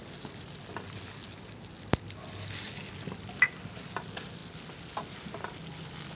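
Butter sizzling in a pot on a gas burner while a wooden spatula stirs it, with scattered sharp clicks of utensil on pot; the loudest click comes about two seconds in.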